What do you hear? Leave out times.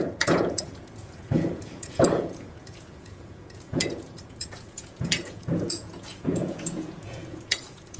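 A wooden spatula scraping and knocking against a kadai as a thick tomato-onion masala is stirred, in irregular strokes.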